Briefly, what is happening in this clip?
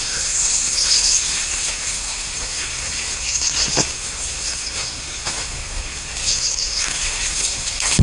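Small birds calling outdoors.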